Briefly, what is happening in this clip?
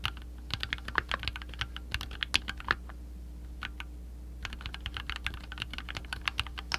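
Stock Keychron Q1 knob-version mechanical keyboard with lubed Turquoise Tealios linear switches and CMK keycaps, typed on quickly in steady bursts of keystrokes with a few short pauses.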